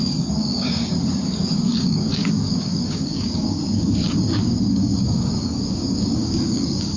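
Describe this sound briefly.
Steady chorus of crickets and other insects, a shrill even trilling with a fast pulse on top.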